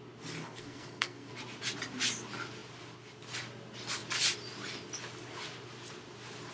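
Soft rustles and taps of hands and jacket sleeves brushing as someone gestures, a dozen or so short brushes, the loudest about four seconds in, over a low steady electrical hum.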